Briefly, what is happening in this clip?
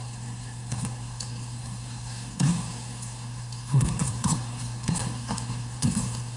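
Computer keyboard keystrokes: a few scattered, unhurried clicks, some in short clusters, over a faint steady low hum.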